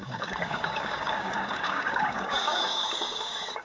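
A scuba diver's exhalation through the regulator: a loud rush of bubbles that starts abruptly and runs for nearly four seconds, with a higher hiss joining for about a second near the end.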